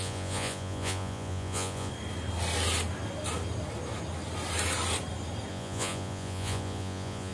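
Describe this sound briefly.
Irregular short scraping and rubbing on a thermocol (expanded polystyrene) sheet as it is handled, over a steady low hum.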